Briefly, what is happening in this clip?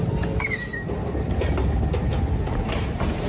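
Stockholm metro train on the blue line running through the station.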